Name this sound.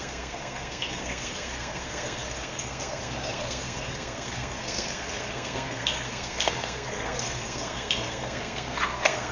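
tableware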